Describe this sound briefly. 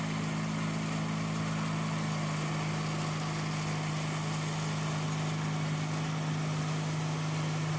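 Sears/Roper GT18 garden tractor's 18 hp Briggs & Stratton horizontal twin engine running steadily under load, driving a 42-inch shaft-driven snowblower that is throwing snow.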